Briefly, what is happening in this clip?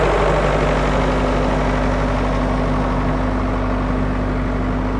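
Tractor engine running steadily at idle.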